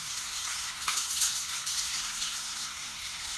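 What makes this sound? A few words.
parrot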